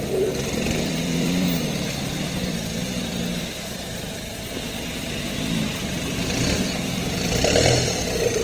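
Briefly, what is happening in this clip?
Off-road 4x4 engine running at low speed on a rough trail, its pitch rising and falling as the throttle is worked.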